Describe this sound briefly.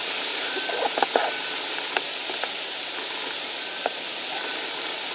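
Outdoor bush ambience: a steady high hiss with faint, short, high chirps repeating throughout and a few scattered clicks and light rustles.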